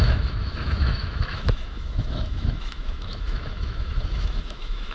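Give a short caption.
Wind buffeting the camera's microphone over sea water sloshing and the splashes of paddle strokes from a stand-up paddleboard.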